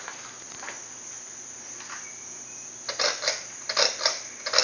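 A cluster of sharp clicks and rattles lasting about two seconds, starting about two and a half seconds in, over a faint steady hum: the pull chain and speed switch of a Hunter Passport II ceiling fan being worked to change it from low to medium speed while it runs.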